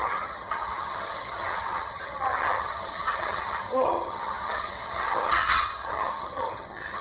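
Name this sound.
heavy breathing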